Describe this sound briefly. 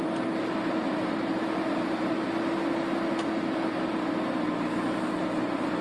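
JCB backhoe loader's diesel engine running steadily while the backhoe arm digs and swings, a loud unbroken drone with a strong steady hum and a couple of faint clicks.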